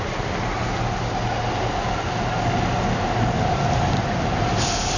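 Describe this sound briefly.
Busy city street traffic: the steady low rumble of idling and slow-moving cars, taxis and buses.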